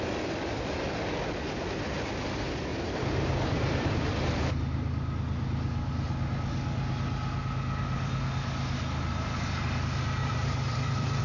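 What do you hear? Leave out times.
Freight train's diesel locomotives running as they approach.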